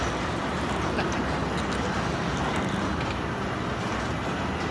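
Steady running noise of a carousel turning, an even rumbling wash with no clear beat or tune.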